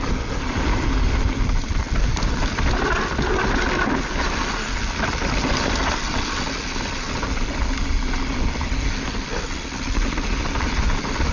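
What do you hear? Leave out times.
Mountain bike riding fast down a dirt trail: a continuous rush of wind on the camera microphone and tyres rolling over dirt and leaves, with the bike rattling over bumps.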